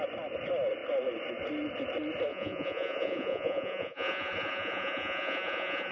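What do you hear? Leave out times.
Single-sideband voices of distant amateur radio stations coming through an HF transceiver's speaker, thin and narrow-sounding over steady static hiss.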